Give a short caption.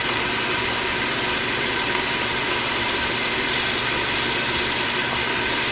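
Onions and minced garlic sizzling steadily in hot oil in an Instant Pot on its sauté setting, with a few brief clinks and scrapes of a utensil stirring them.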